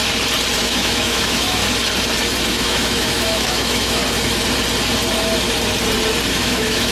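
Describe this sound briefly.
Chopped boneless chicken thighs sizzling steadily as they sear in a hot pan.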